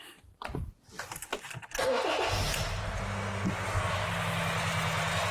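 A 2013 Honda Fit's 1.5-litre four-cylinder engine starts after a short crank about one and a half seconds in, then idles steadily. It is running with a dead misfire on cylinder 3.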